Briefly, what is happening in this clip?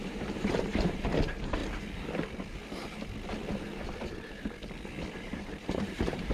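Mountain bike riding down a steep, rough trail: continuous tyre and trail noise, with the bike knocking and rattling over bumps.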